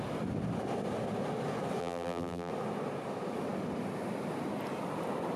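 Sea surf breaking and washing up a sandy beach: a steady rushing noise.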